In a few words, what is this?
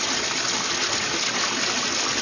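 water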